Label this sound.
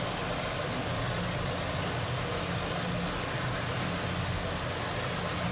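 lathe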